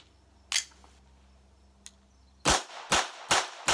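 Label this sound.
pistol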